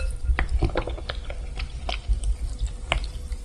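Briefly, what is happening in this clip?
A whisk stirring wet pancake batter in a glass bowl: a steady wet squelching with many small clicks of the wires against the bowl.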